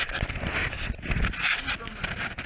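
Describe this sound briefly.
Loud rustling and scraping, with crackles and knocks, from the angler's clothing and the brush rubbing against the body-worn action camera as he scrambles on the bank to land a hooked fish.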